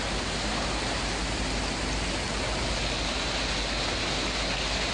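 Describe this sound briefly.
A flood-swollen river rushing in a steady roar of water, brown and high from storm rain.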